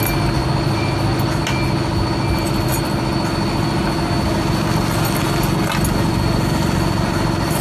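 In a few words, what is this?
motor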